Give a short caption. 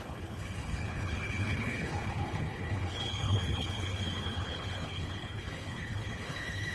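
Intercity passenger coaches rolling slowly along the platform. Their wheels squeal in thin high tones that come and go over a steady low rumble.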